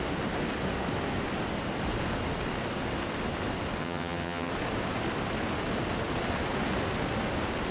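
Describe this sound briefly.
Onboard sound of an electric ducted-fan Mirage 2000 model jet in low, fast flight.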